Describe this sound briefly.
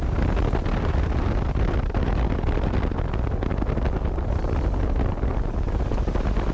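Steady wind rush buffeting a microphone mounted on the outside of a moving 2001 Jeep Cherokee, over the deep rumble of the Jeep driving a sandy dirt trail.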